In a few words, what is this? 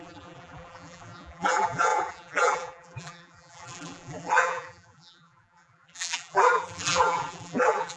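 dog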